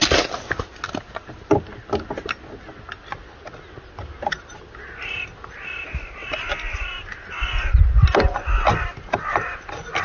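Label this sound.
crow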